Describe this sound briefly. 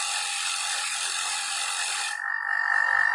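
Bench grinder running with a wire wheel as the steel blade of a rusty masonry trowel is pressed against it, scouring off rust and dried cement.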